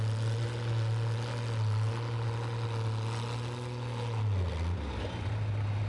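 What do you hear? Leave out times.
International Harvester tractor engine running at a steady, high speed under full load while pulling a weight sled.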